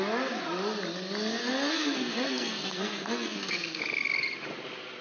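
Stunt superbike's engine revving up and down in quick, repeated throttle blips, with a brief high squeal about three and a half seconds in.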